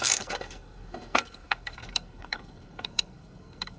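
Ratchet wrench cranking the oil filter housing cap loose, the last couple of strokes in the first moment, then a string of about nine separate light clicks as the cap is turned further.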